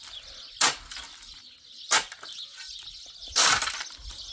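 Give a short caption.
Many small birds chirping busily.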